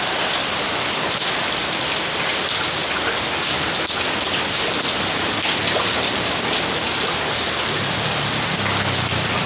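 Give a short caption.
Steady rain falling, an even hiss with scattered drop clicks and a few sharper taps.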